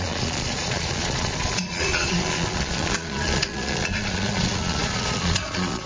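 Pecans frying in butter and caramelizing sugar in a pan, a steady sizzle, while a utensil stirs them and clinks and scrapes against the pan a few times.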